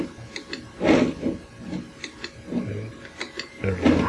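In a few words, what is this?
handling noise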